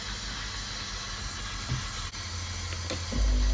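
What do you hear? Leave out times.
Sage espresso machine's steam wand hissing steadily as it heats and textures a jug of milk.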